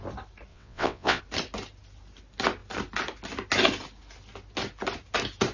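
Tarot cards being handled and laid out: faint, irregular snaps and taps of cards, a dozen or so spread unevenly.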